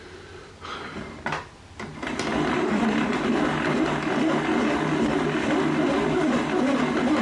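Casdon Hoover Electron 1100 De Luxe toy washing machine: after a couple of clicks, its small electric motor starts about one and a half seconds in and runs steadily with a buzzing whir, turning the drum with water and washing inside.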